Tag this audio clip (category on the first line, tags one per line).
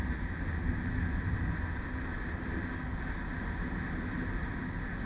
Soundscapes > Nature
natural-soundscape
weather-data